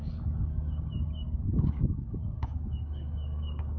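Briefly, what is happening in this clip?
A basketball bouncing on the hard court a few times at irregular intervals.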